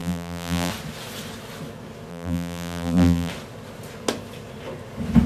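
Clothes being pulled and pushed through the open door of a front-loading washing machine: rustling fabric and several dull knocks against the drum and door, with one sharp click about two-thirds through.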